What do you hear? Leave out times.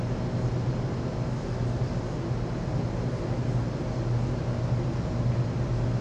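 Steady low mechanical hum and hiss of room background noise, unchanging and without distinct events.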